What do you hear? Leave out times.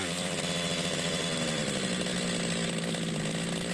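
Bergen Industrial Twin engine of a radio-controlled helicopter being pull-started.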